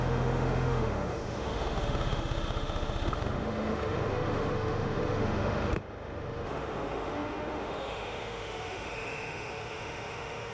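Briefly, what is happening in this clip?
Diesel loader tractor's engine working as it pushes and packs chopped corn silage on a pile, its pitch rising and falling over and over as it revs up and eases off. A higher whine comes and goes over it.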